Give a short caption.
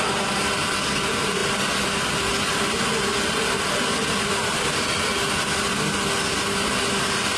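Injection molding machine running a PET preform mold: a steady mechanical drone and hiss with a few constant tones, and no separate clamp or ejection strokes.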